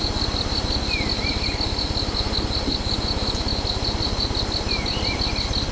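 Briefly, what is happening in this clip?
A steady, high, fast-pulsing insect trill.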